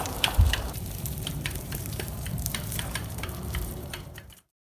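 Outdoor ambience: quick, irregular ticking clicks over a low rumble, with one louder thump about half a second in, fading out to silence near the end.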